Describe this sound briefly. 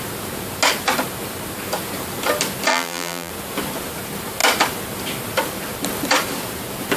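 Irregular light clicks and taps of a plastic hook tool against the pegs of a clear plastic rubber-band loom, with the bands snapping as they are looped forward peg by peg.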